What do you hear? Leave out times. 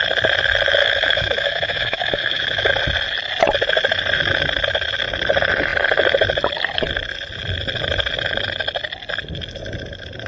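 Muffled underwater sound picked up by a submerged camera: a steady droning hum over a low rumble, with a few sharp knocks.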